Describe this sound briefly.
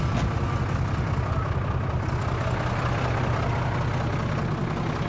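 Fendt Favorit 611 LSA tractor's diesel engine running steadily with a low pulsing beat.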